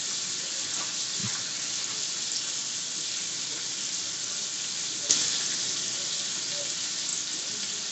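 Ham slices frying in a skillet: a faint, steady sizzle, with a single light click about five seconds in.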